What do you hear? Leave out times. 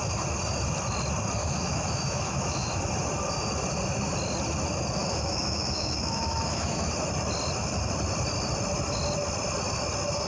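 Field insects chirping steadily.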